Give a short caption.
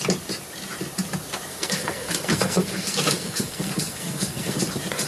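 A small inkjet printer's ink pump runs with a low steady hum and irregular ticking clicks, pushing ink so that the printhead bleeds.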